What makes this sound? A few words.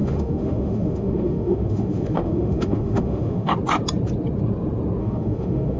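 office ambience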